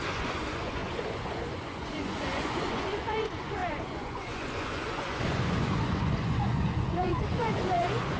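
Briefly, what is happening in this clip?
Small waves washing in on a sandy beach, a steady hiss of surf, with distant voices of people on the beach.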